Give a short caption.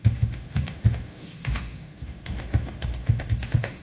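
Typing on a computer keyboard.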